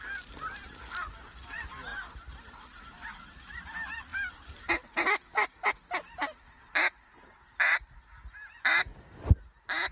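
Snow goose calls: a far-off chorus of many short high yelps, then from about halfway a run of about ten loud, sharp calls close by. A sharp thump comes near the end.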